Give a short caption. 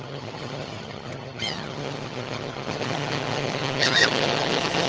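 Steady rain falling.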